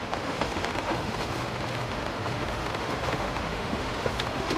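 Steady rain pattering on a fishing umbrella overhead and on the lake, a dense hiss of many small drop ticks.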